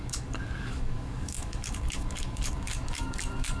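Childproof cap of a 30 ml glass e-liquid bottle being worked by hand, giving small plastic clicks: two separate ones, then a quicker irregular run of about five or six a second from about one and a half seconds in.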